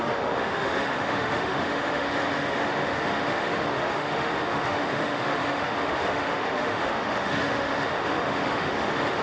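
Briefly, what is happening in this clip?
2001 Aprilia Falco's V-twin engine on the move.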